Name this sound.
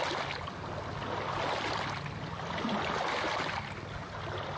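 waves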